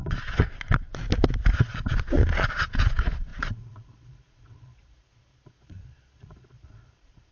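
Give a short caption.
Largemouth bass splashing and thrashing at the water's surface as it is gripped by the lip and lifted out beside a kayak.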